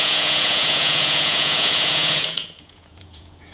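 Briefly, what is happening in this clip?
A motor-driven ceiling-fan alternator rig running with a steady whine while it charges a battery at about 53 watts.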